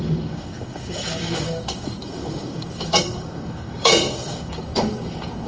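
Scattered metal clinks and clanks of tools and steel parts being handled, the loudest about four seconds in.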